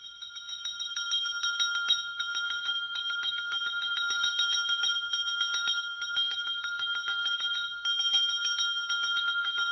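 Temple bell rung fast and without pause: a clear steady ring made of even strikes several times a second, swelling in over the first second or so and stopping abruptly at the very end.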